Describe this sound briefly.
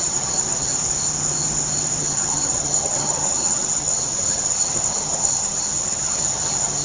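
Steady chorus of crickets and other insects, a continuous high-pitched buzzing and fast even pulsing, with a faint short chirp now and then.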